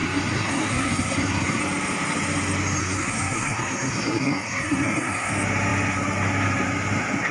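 Komatsu hydraulic excavator's diesel engine running steadily at a constant level while the machine works, with a low hum.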